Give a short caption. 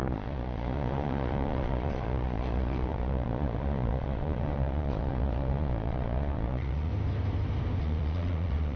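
Wind blasting across the microphone of a camera riding on the outside of a moving freight train, over the steady low rumble of the train running on the rails.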